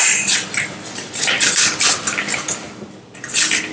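Irregular metallic clicks and clinks of a ratchet and wrench being handled on the strap bolts of a rescue seat, in short bursts with small gaps between.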